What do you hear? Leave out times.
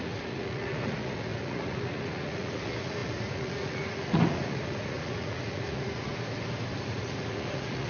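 A steady low engine hum, like a heavy vehicle idling.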